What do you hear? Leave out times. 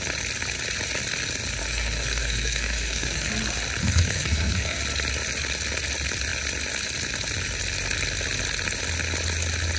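Steady outdoor garden ambience.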